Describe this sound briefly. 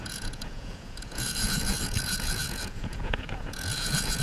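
Conventional revolving-spool fishing reel being cranked in three bursts, its gears whirring, as a hooked fish is reeled in.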